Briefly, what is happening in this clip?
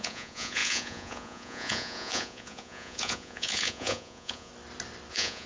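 Light metallic clicks and clinks of valve springs, retainers and keepers being fitted onto a 6.7L Cummins cylinder head with a lever-type valve spring compressor. About a dozen faint, irregular clicks.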